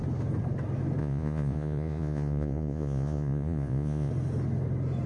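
Zoo train running steadily: a constant low engine hum over a dense rumble.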